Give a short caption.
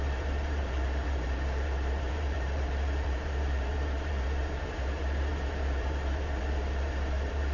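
Steady drone of a C-130H's four Allison T56 turboprop engines heard from inside the aircraft, with a strong deep hum underneath.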